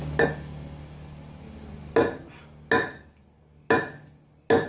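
A block of wood used as a mallet knocks five times on a cast-iron cylinder head clamped in a lathe, the first blow lighter, each with a short ringing tail, tapping the head over so it sits true for facing.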